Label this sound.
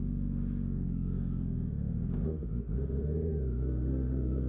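motorcycle engine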